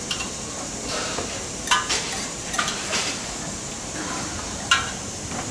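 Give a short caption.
Kitchen utensil work as a burrito is filled: irregular clicks, taps and scrapes of a plastic serving spoon against food containers and a wooden board, over a steady high hiss.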